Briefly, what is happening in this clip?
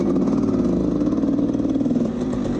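Dirt bike engine running close to the camera, its revs rising and falling continuously as the bike picks its way along a rocky trail.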